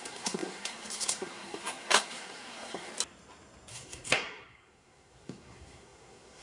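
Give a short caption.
A chef's knife chopping cauliflower on a plastic cutting board.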